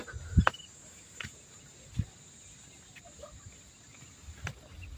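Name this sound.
footsteps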